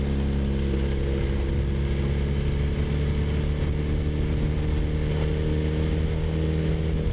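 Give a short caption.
Sport motorcycle engine running under way at a steady cruising speed, with road and wind noise.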